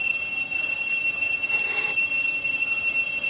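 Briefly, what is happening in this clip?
Steady, high-pitched drone of insects in the forest.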